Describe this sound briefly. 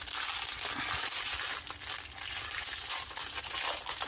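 Small plastic bags of diamond-painting drills crinkling and crackling steadily as they are handled and sorted through.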